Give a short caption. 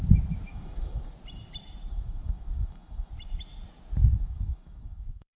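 Birds calling.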